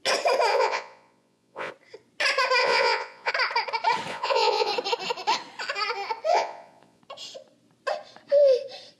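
Toddler laughing in bursts: a short laugh near the start, a long run of quick, pulsing laughter in the middle, and a few shorter laughs near the end.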